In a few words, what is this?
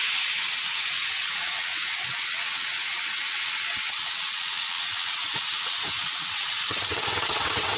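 hiss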